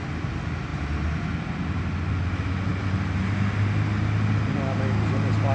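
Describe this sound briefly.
Tractor engine running steadily at low speed, with a deep, even hum and people talking in the background.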